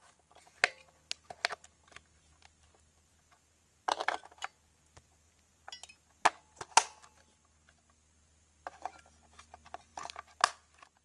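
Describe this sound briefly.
AAA batteries being pressed into a plastic toy's battery compartment: scattered clicks and light knocks of the cells against the springs and plastic casing, with a few sharper clicks spread through.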